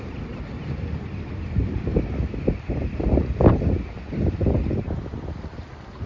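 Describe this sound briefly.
A boat's engine hums steadily and low while the boat moves over the water.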